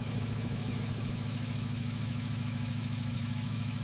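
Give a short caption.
Car engine idling steadily at operating temperature, an even, unchanging hum.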